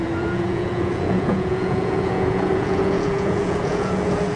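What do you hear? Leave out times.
Kintetsu 6200 series electric train running, heard from inside the car: the motor whine rises slowly in pitch as the train gathers speed, over a steady low rumble.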